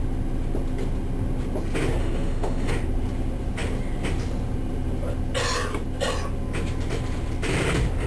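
Keihan 8000-series electric train heard from inside the driver's cab as it moves slowly in an underground station: a steady low rumble and hum, broken by a few short noisy bursts, the loudest about five and a half and seven and a half seconds in.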